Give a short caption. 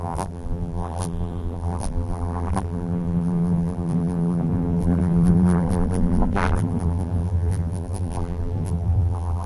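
A pen scratching on paper in short, quick hatching strokes, over a low steady hum.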